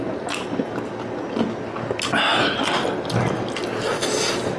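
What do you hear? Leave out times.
Close-miked chewing of a mouthful of deep-fried, orange-battered eggs (kwek-kwek), with many small wet mouth clicks and smacks.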